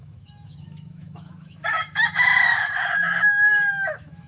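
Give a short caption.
Pakhoy roosters crowing.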